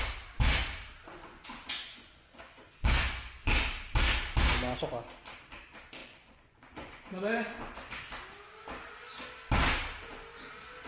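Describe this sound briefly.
Sharp metal clicks and knocks from a cylindrical doorknob lockset on a wooden door as the knob is turned and the latch bolt snaps in and out, testing the newly fitted lock.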